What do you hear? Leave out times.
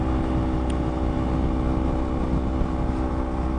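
Motorcycle cruising at steady freeway speed, its engine holding one even pitch over a low wind rumble; the sound starts abruptly a moment in.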